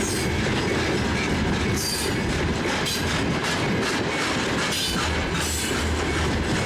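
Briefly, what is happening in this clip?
Loaded freight wagons of a Belarusian Railways freight train rolling past close by: a steady loud rumble of wheels on rail, with irregular sharp clacks from the wheels crossing rail joints and a thin steady high tone throughout.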